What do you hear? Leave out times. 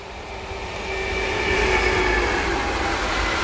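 Electric locomotive hauling a container freight train approaching and passing at speed.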